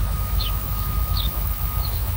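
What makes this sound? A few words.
bird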